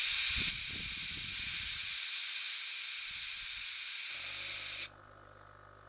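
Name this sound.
foam sprayer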